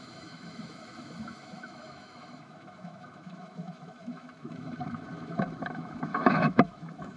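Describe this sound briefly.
Underwater sound through a dive camera: scuba divers' exhaled regulator bubbles hiss in bursts every few breaths over a steady low hum, with occasional sharp clicks.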